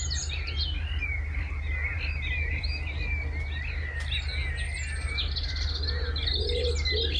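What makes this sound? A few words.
birds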